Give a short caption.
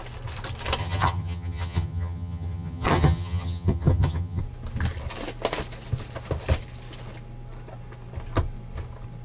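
Panini Spectra trading-card boxes being handled and unwrapped on a table: scattered taps, knocks and rustles.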